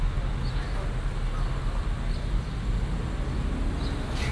Zhongshan E. Rd., Sihu Township - at the intersection
The main lively area of the village, traffic Sound, Bird sound
Yunlin County, Taiwan, 8 May 2018